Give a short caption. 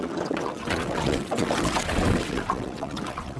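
Water sloshing and splashing around a small fishing boat, with wind buffeting the microphone and scattered small knocks and clicks.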